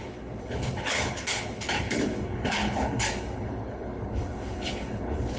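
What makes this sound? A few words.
ceiling panel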